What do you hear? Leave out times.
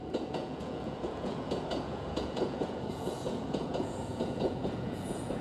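Three-car KiHa 189 series diesel limited express train (Hamakaze) passing, its wheels clacking over the rail joints.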